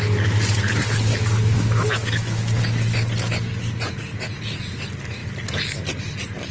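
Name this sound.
dog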